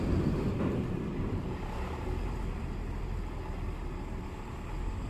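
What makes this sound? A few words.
bus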